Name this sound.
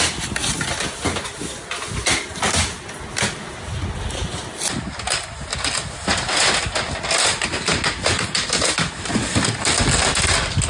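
clicking objects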